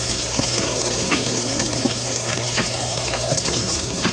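Breaded crappie fillets frying in a pan of hot oil: a steady sizzle with scattered pops and crackles.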